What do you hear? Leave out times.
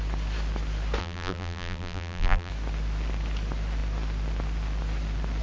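Steady low hum and hiss of an old film soundtrack.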